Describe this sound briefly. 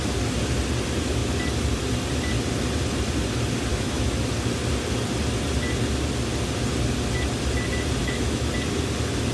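Short high key-press beeps from a Panasonic KX-TGF570 cordless phone as a phone number is keyed in. The beeps are irregularly spaced, some in quick runs, over a steady low rumble of background noise that is the loudest sound throughout.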